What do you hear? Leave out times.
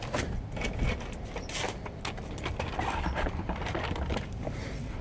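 Soft rustling and scattered light clicks of clothing and handling, with a low rumble underneath, as a dropped phone is picked up off the asphalt.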